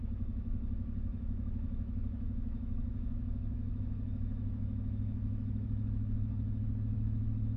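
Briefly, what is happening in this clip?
1988 Ford F-250's 7.3-litre IDI V8 diesel heard from inside the cab, warmed up and pulling under load up a steep hill from a standstill.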